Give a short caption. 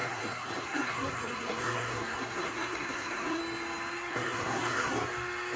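Electric hand mixer running steadily at speed, its motor whining on one steady tone, with irregular ticks of the metal beaters knocking against the stainless steel bowl as they whip thick cream.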